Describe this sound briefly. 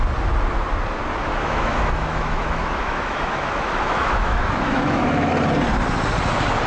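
Articulated city bus driving past and pulling away in street traffic. Heavy wind buffets the unshielded microphone throughout.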